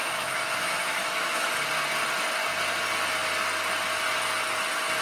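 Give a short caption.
Circa-1948 Gorton 8-1/2D vertical milling machine face-milling an aluminum casting: a steady whine of several high tones over the hiss of the cut.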